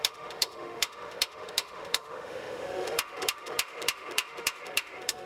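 A tool tapping on a four-barrel carburetor, first a run of about seven taps, then after a short pause about eight quicker ones. The tapping is meant to jar the sticking float needles back onto their seats, since the carburetor is overflowing with fuel.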